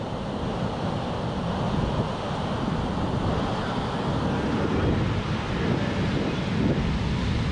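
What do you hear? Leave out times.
Heavy storm-swell surf breaking and washing up the beach: a steady rushing of whitewater, with wind buffeting the microphone.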